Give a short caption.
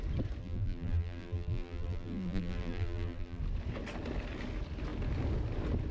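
Heavy wind buffeting on the microphone of a camera riding along on a mountain bike, a continuous low rumble with scattered knocks and rattles from the bike going over the trail.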